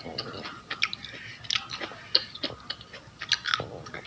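A person chewing food with the mouth close to the microphone: faint, irregular wet clicks and small crunches, a few each second.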